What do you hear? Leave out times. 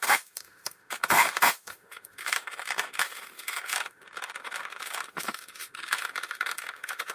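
Steel hardware and hand tools clinking and rattling as coil tension springs are hooked onto a snow plow blade's mounting frame.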